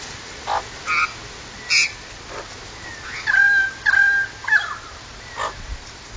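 Magpies calling: a few short, scattered notes, then three similar calls in quick succession about halfway through.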